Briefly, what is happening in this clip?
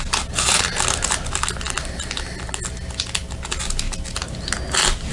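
Crinkling and tearing of a Topps Chrome jumbo pack's foil wrapper as gloved hands open it: quiet, irregular crackles throughout.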